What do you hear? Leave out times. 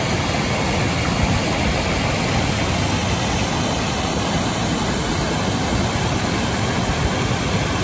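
Steady rush of small waterfalls pouring into a pond, with an uneven low rumble underneath.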